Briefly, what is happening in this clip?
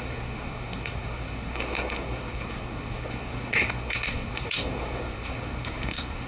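Self-adjusting wire stripper clicking as its jaws grip and strip insulation off thin wires: a string of sharp clicks and snaps.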